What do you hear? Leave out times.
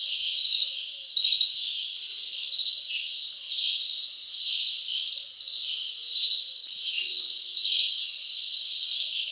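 Crickets chirping in a dense steady chorus.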